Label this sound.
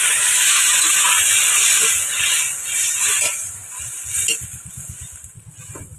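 sizzling wok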